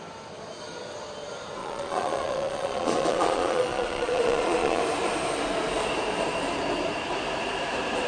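Taipei Metro C381 electric train arriving and slowing along the platform: running and wheel noise swell about one and a half seconds in, with a whine from the drive that glides down in pitch as the train brakes, then several steady high whines held over the rolling noise.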